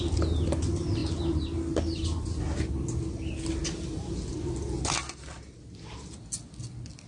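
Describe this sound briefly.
Birds chirping over a steady low rumble and hum.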